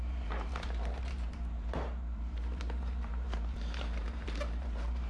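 Clear plastic packaging crinkling and crackling in short bursts as a plastic-bagged knee guard is handled, with one sharper crackle about two seconds in, over a steady low hum.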